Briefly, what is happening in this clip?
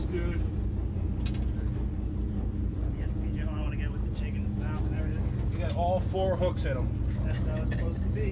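Boat engine running with a steady low rumble under indistinct voices of people on deck.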